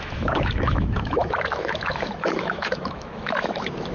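Water splashing and sloshing as a gutted sea bass is rinsed by hand in the water, a run of irregular small splashes.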